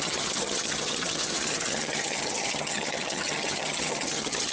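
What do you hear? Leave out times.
Hail falling steadily, a dense even hiss.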